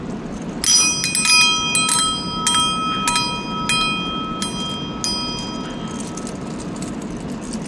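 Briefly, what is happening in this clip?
Stainless steel bells of a BluesBirdToys 'Sweet Sounds' parrot toy shaken by hand, jingling in quick runs of strikes that leave a clear ringing tone. There are about five bursts with pauses between them.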